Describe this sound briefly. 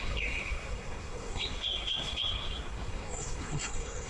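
Woodland songbirds singing.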